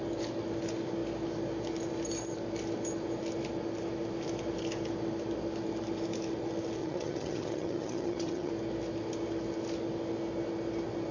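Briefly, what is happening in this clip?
Steady hum of running refrigeration equipment, one constant tone under a band of noise, with light metal and plastic clinks and taps as the replacement condenser fan motor and its small parts are handled.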